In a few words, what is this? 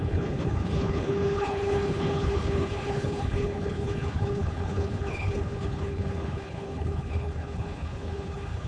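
freight train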